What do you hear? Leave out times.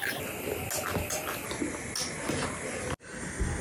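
Close-up eating sounds of spicy chatpate and panipuri: many short, sharp crunches and clicks with wet chewing in between.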